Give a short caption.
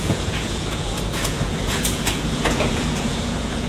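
City bus running and slowing.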